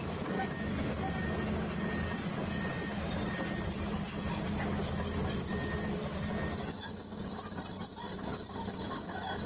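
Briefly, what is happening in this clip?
Steel crawler tracks of heavy excavators and a dozer squealing with a steady high tone as they travel, over the rumble of diesel engines.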